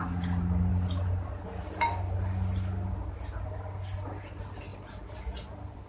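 Scattered light clinks, taps and scrapes of kitchen utensils while chicken is cut with a cleaver and seasoning is worked in a clay mortar, over a steady low hum.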